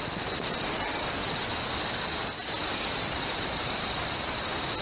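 A steady, high chorus of night insects, with a few faint clicks in the first second and a short soft hiss about halfway through.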